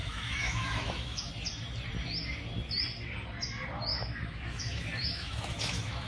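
Wild birds chirping in the trees: a run of short, high chirps, about two a second, over a low steady background rumble.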